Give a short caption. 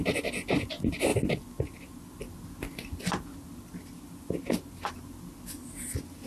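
Pentel PG5 mechanical pencil with an mpingo wood barrel writing Korean characters on lined paper: quick scratchy lead strokes and taps, with brief pauses between characters.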